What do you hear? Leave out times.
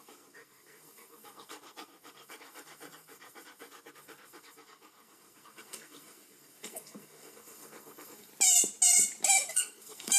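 A German Shepherd chewing a rubber squeaky toy ball.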